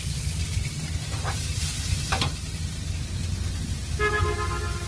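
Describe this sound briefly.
Yellow noodles and bean sprouts sizzling in a large flat wok, with a metal spatula stirring and clacking against the pan.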